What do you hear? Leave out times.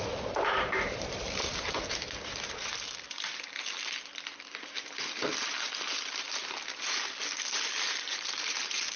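Cardboard packaging being opened and handled by hand: crinkling and tearing with many short taps and scrapes of cardboard.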